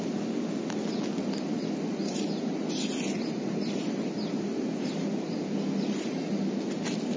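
Steady low outdoor rumble with a few short rustles and crackles scattered through it.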